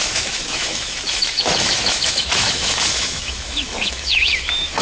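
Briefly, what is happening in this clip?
Chopping blows into a tree trunk, about eight hard, separate strikes at an uneven pace, the last one the loudest and deepest, with birds chirping faintly between.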